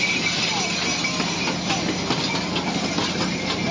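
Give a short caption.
Kiddie pony-cart carousel running: its wooden carts rattle and click as they roll around the circular track, over a steady machine hum, with fairground crowd voices in the background.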